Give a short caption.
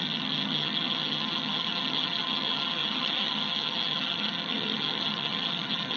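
Steady background hum and hiss with several faint, unchanging tones, with no distinct event.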